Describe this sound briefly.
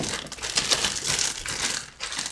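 Small plastic Lego pieces clicking and rattling against one another on a wooden desk as hands pick through them.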